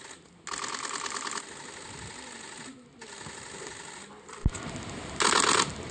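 Camera shutters firing in rapid bursts: a fainter burst about half a second in and a louder one near the end, with a single sharp click just before it.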